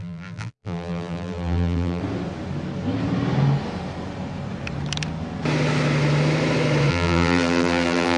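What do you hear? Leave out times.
Four-wheel-drive engines working up a steep rutted dirt climb. First a Toyota 80 Series LandCruiser's engine labours at low revs with its pitch rising and falling, among scattered clicks and knocks.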